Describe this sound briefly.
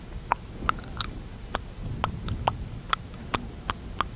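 Close-miked ASMR mouth sounds: a couple of soft breaths.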